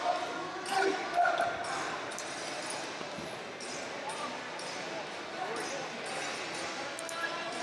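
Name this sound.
whistle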